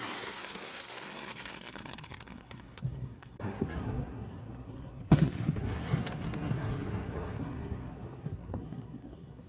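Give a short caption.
2.5-inch aerial firework shells with rising tails going off one after another.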